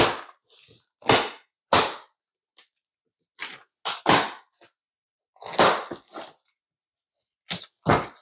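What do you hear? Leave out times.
A box cutter slitting the packing tape along the seams of a large cardboard box, and the cardboard flaps being pulled apart. It comes as a dozen or so short scraping, tearing rips with brief pauses between them.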